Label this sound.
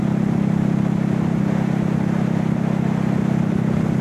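motorcycle engine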